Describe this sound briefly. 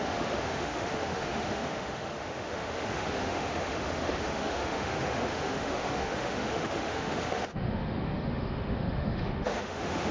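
Steady rushing of a fast, rocky mountain river, water running over and around boulders close to the microphone.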